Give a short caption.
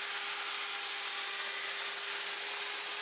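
Power drill running steadily, spinning a 3D-printed frother in a tub of foaming solution and churning it into thick foam for aircrete, with a constant motor hum under the whir.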